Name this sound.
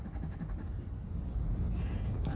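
scratch-off ticket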